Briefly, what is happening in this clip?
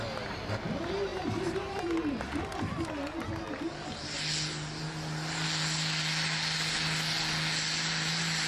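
Diesel engines of two modified pulling tractors, each run flat out at steady high revs with a loud hiss over the engine note as they drag the weight sled.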